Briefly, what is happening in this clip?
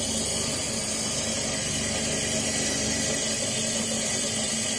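Electric kharra mixing machine running steadily, its motor spinning the granular areca-nut mix around inside the steel drum with an even hum.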